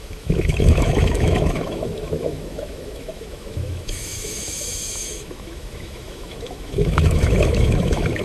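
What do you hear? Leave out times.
Scuba diver breathing through an open-circuit regulator underwater: short hissing inhalations through the regulator alternate with louder bursts of exhaled bubbles.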